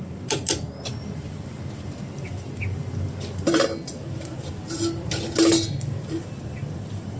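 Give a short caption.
Kitchenware clattering: two quick sharp clicks.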